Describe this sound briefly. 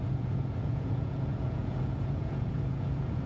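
Semi-truck diesel engine running with a steady low hum, heard inside the cab.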